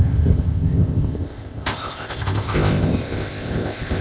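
Indmar Assault 325 MPI inboard boat engine turning over and running unevenly in its open engine bay. About halfway through there is a sharp click, and then a louder hissing noise joins the engine rumble.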